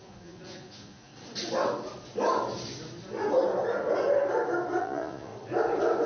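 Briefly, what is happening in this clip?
Dogs barking and yipping in a shelter kennel.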